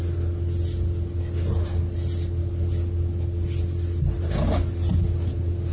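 A short bark-covered log being handled: bark rubbing against the hand, then two dull knocks about a second apart as it is set down upright on a wooden shelf. A steady low hum sits underneath.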